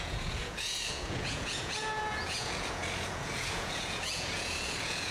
Soundscapes > Urban
20251118 Lanzarote HajraAllisonEsmeralda
Ambience, SoundMap, Urban